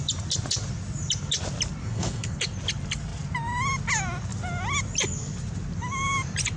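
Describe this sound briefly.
Baby macaque crying.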